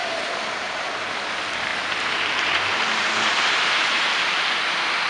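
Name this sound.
traffic noise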